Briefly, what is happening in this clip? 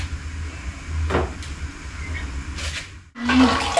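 Plastic basin of rice being handled in a stainless steel sink: a few separate knocks and clicks over a steady low hum.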